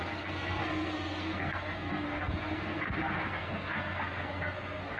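Diesel engine of a large truck-mounted crane running steadily as the crane drives slowly, a low even hum with a couple of short thumps near the middle.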